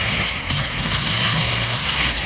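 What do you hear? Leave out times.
Long-tail boat engine running, its propeller on a long angled shaft churning the water into spray.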